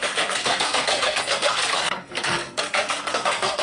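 Wire whisk beating four raw eggs in a plastic bowl: rapid, even clicking strokes against the bowl, with a brief pause about two seconds in.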